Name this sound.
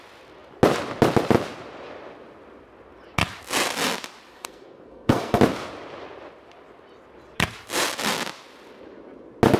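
fireworks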